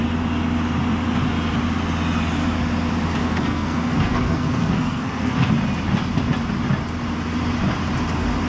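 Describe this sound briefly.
Hyundai 210 crawler excavator's diesel engine running steadily as its bucket digs into the riverbed, over the rush of river water.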